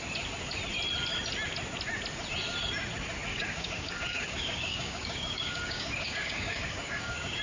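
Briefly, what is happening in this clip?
Nature ambience.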